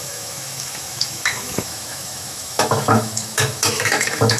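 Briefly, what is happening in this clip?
Dough balls frying in hot oil in a pan, a steady sizzle with scattered crackles and pops.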